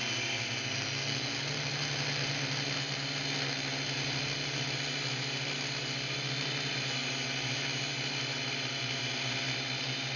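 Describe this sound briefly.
Syma X1 quadcopter's four small electric motors and propellers running in flight, a steady buzzing whine picked up by a camera mounted on the craft itself.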